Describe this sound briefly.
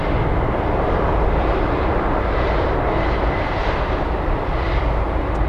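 Boeing 777's twin GE90 turbofans at takeoff thrust as the jet climbs away.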